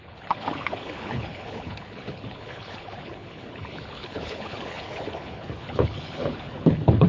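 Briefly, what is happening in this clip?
Ocean Kayak plastic hull scraping and knocking on shoreline rocks as it is pushed off with the paddle, against lapping water and wind on the microphone.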